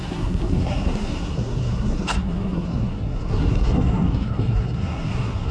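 Wind buffeting the microphone, a steady low rumble, with one sharp click about two and a half seconds in.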